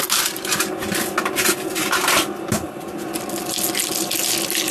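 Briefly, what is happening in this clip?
Dry rice noodles and their packaging being handled: crinkling, cracking and rubbing.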